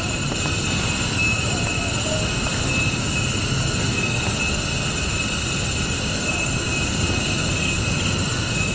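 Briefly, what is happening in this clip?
Steady outdoor ambience.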